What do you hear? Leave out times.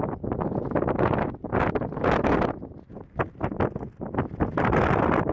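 Wind buffeting the camera microphone in uneven gusts.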